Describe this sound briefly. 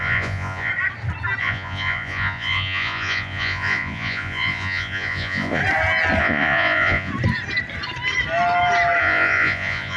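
Farm poultry calling over and over in short honking and clucking notes.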